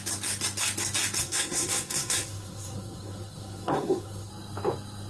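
Ground pepper being shaken from a pepper pot over tuna steaks, fast even shakes about six a second that stop a little under halfway through. A sharp knock follows a little after the middle as the pot is set down, then two fainter clicks.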